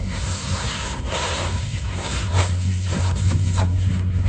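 Paper towel rubbed back and forth against the cylinder bore of a Predator 420 engine, a faint, uneven scrubbing of repeated wiping strokes.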